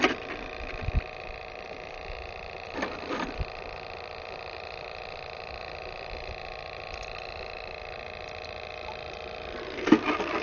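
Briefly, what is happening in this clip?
Hand sloshing and splashing in shallow seawater in a few short bursts while grabbing a live shrimp. A steady faint hum runs underneath.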